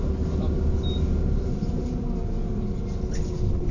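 Scania Citywide 12LF CNG city bus driving, heard from inside the passenger cabin: a steady low rumble of its compressed-natural-gas engine and road noise, with faint steady tones over it.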